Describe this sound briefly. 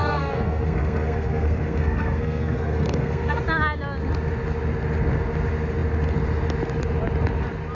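Speedboat under way heard from on board: the motor runs steadily under loud wind buffeting on the microphone and the rush of the hull over the water.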